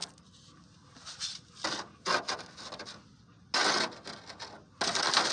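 Several short bursts of rustling and scraping as small objects are handled and set down on sandy dirt, with a longer stretch of rustling near the end.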